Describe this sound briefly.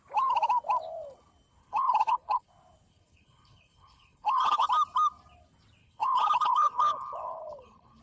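Zebra dove (perkutut) cooing loudly in repeated phrases, with short pauses between bouts.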